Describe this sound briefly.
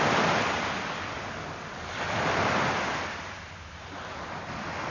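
Ocean surf.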